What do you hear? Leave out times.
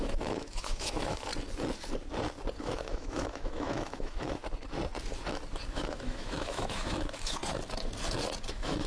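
Person biting and crunching deep-freezer frost: a continuous, dense run of crisp crunches with no pause.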